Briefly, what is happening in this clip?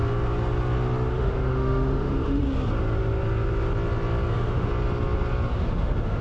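Motorcycle engine accelerating through the gears over steady wind and road rumble.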